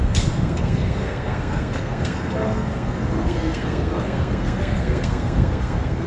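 Outdoor ambience: a steady low rumble with faint, indistinct voices of people nearby and a few short sharp clicks.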